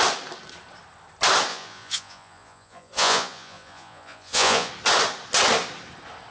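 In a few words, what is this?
revolver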